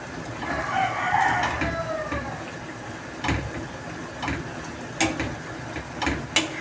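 Metal spoon stirring and knocking against a stainless steel frying pan: a few sharp separate clinks in the second half. Before them, a faint drawn-out call that falls in pitch, in the background.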